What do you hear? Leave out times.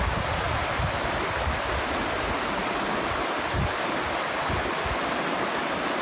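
Shallow, rocky mountain river rushing steadily over boulders and through riffles: a constant, even hiss of moving water. A few brief low thumps come through now and then.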